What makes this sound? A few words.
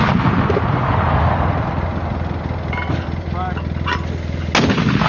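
mortar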